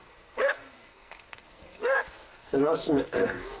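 A dog barking: three short, spaced barks in the first couple of seconds, then a man's voice takes over.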